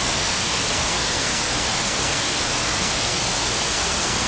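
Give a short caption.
Steady, even static hiss like white noise, with no changes or events and a faint low hum underneath.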